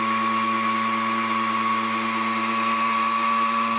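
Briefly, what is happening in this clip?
Air-powered random-orbit palm sander sanding the sealer coat on a wooden box.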